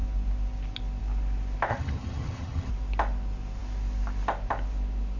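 Light clicks and taps, about six of them, three close together near the end, from a soldering iron and a phone logic board being handled and set against each other on a workbench. A steady low electrical hum runs underneath.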